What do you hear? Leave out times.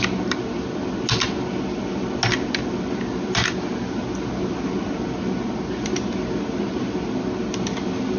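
Computer keyboard keys pressed one at a time as a code is entered.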